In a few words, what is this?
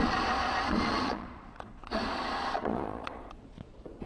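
table saw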